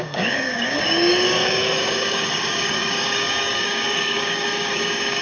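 Electric stand mixer switched on with a click. Its motor whine rises in pitch over about the first second as it comes up to speed, then it runs steadily, its twin beaters whipping a cream and milk mixture in a glass bowl.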